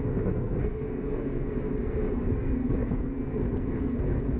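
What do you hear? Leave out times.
Wind rushing over the microphone of a camera riding along on a moving bicycle.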